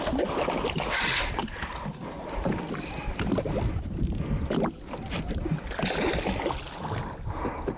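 Water splashing and lapping against a jet ski's hull, with scattered knocks and clicks from the rod and gear being handled.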